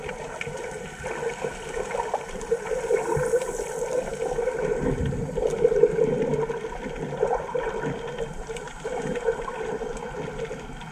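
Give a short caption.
Muffled underwater sound of a submerged camera: water sloshing and gurgling around it, over a steady hum.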